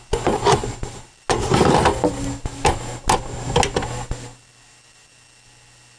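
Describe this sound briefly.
A hard drive sliding into a bay of a Drobo storage array: plastic and metal rubbing and scraping.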